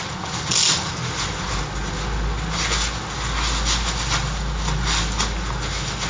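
Work gloves being pulled on and adjusted: rustling and rubbing of the glove material, with one short, loud rasp just under a second in and smaller scuffs after it.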